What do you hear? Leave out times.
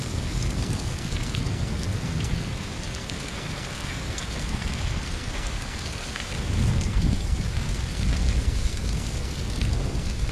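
Heavy rain falling steadily through a thunderstorm, with rolling thunder.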